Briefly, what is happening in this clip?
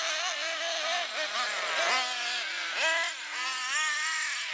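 Small two-stroke nitro glow engine of a 1/8-scale RC car running at high revs, its pitch swinging up and down continually as the throttle is worked.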